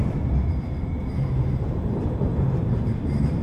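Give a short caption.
A Bombardier M5000 tram passes at close range in a tunnel, with a steady low rumble of wheels and traction motors.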